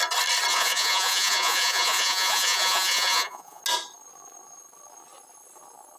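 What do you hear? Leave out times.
Metal spoon stirring milk, cornstarch and margarine in a metal saucepan, scraping steadily over the pan bottom with small clinks, for the white sauce of a baked pasta dish before it thickens.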